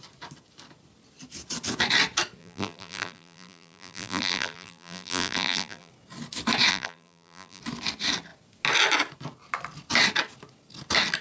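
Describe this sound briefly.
Kitchen knife slicing limes on a plastic cutting board. The blade cuts through the fruit and knocks and scrapes on the board in irregular strokes and short runs of chops, with pauses between them.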